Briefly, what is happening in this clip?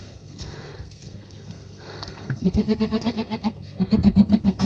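Alpine doe making low, rapid stuttering bleats to her newborn kid just after kidding.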